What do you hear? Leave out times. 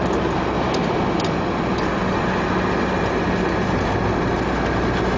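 Steady engine and road noise inside a car's cabin while it drives at an even speed, with a couple of faint ticks.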